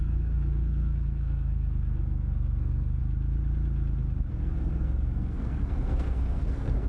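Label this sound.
SUV engine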